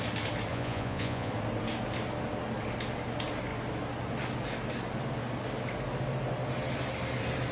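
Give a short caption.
Paint sprayer spraying continuously.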